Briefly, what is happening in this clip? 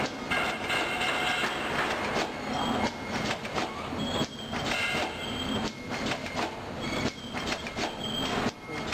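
Automatic filter-paper tea bag packing machine running continuously: a steady, rapid clatter of clicks and knocks from its mechanism.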